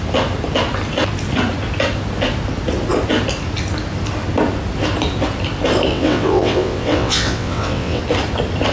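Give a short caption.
Noodles being eaten with a fork from a bowl: faint chewing and light, irregular clicks and scrapes of the fork against the bowl.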